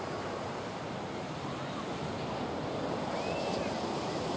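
Distant jet roar of a formation of F-16 fighters passing overhead: a steady rushing noise that grows slightly louder near the end.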